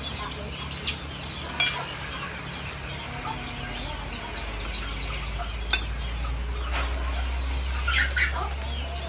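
Chickens clucking and small birds chirping, with a low rumble that swells about halfway through and fades again, and a couple of sharp clinks of spoons on plates.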